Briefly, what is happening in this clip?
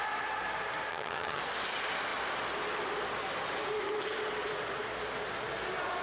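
Ice hockey play in an indoor rink: a steady, dense scraping noise of skates carving the ice over the arena's background hum, with faint distant shouts from players.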